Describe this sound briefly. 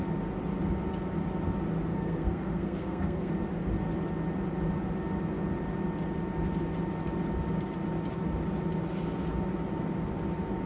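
Steady cabin noise of an Airbus airliner taxiing on its jet engines, heard inside the cabin: a low, even rumble with a thin steady whine over it.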